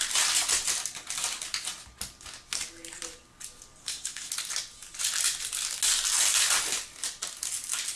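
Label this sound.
foil wrapper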